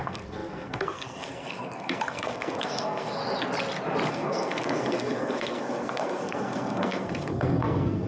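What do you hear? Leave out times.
A spoon stirring runny cassava cake batter in a plastic mixing bowl.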